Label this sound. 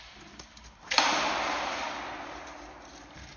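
splash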